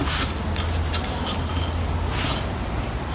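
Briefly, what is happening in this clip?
Cotton rag rubbing over a freshly finished wood board in faint, irregular wiping strokes, taking off the excess varnish-oil finish after the first coat. A low steady hum runs underneath.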